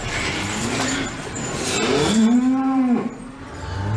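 Cattle mooing. A short rising moo comes about half a second in, then a longer, louder moo of about a second near the middle, and another moo begins near the end.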